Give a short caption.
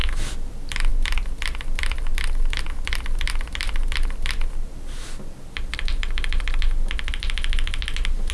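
Continuous typing on a gasket-mount mechanical keyboard with lubed, filmed Gateron Ink V2 linear switches in a full polycarbonate plate and GMK keycaps.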